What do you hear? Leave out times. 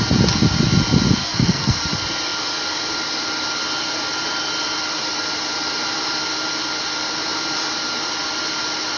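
Home-built bladeless fan running at maximum speed, its centrifugal blower (a modified vacuum-cleaner motor) giving a steady, noisy rush of air with a faint steady whine.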